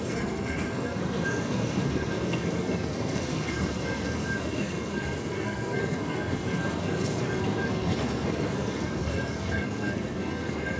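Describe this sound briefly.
Freight train of tank cars rolling past at steady speed: a continuous rumble and clatter of wheels on the rails, with a steady high-pitched ringing tone over it.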